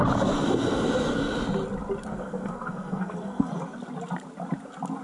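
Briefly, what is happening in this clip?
A diver breathing through a scuba regulator underwater.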